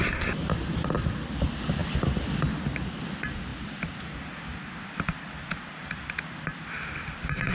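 Wet leaves and undergrowth rustling as plants are handled and pushed aside, with scattered light ticks and taps throughout and a louder burst of rustling and clicks near the end.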